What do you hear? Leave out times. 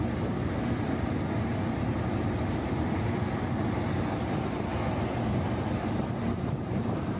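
Steady drone of a car driving at speed on a highway, heard from inside the cabin: tyre and road noise with a low engine hum.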